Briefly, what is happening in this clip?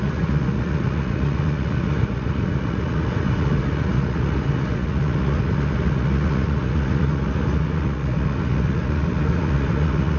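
North American SNJ-5's Pratt & Whitney R-1340 Wasp radial engine and propeller running steadily at low taxiing power, heard from inside the cockpit.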